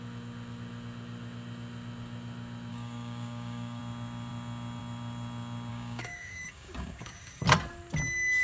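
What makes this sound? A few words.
microwave oven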